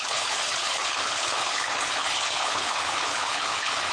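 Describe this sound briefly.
Boiled buffalo-brain pieces sizzling as they go into hot desi ghee in a wok and are stirred with a plastic spatula.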